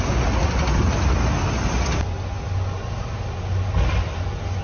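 Steady low engine rumble and street traffic heard while riding a sightseeing bus; a hiss over the rumble drops away suddenly about two seconds in.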